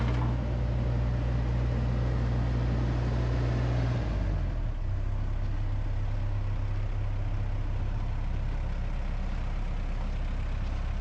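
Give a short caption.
John Deere 60G mini excavator's diesel engine running steadily, with a deep, even hum.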